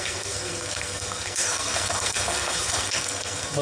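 Shallots and dried red chillies frying in hot oil in a stainless steel kadai, sizzling steadily while a steel spatula stirs them, clinking sharply against the pan a few times.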